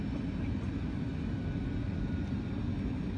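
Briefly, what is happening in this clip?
Steady cabin noise inside an Airbus A319 airliner on descent: a low, even rush of engines and airflow with a faint high whine over it.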